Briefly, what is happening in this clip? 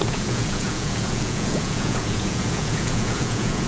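Hot oil in a commercial deep fryer sizzling and bubbling steadily around a large flour-coated chicken cutlet that has just gone in.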